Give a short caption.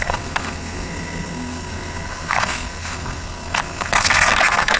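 Handling noise from a camera being picked up and turned: scattered clicks early on.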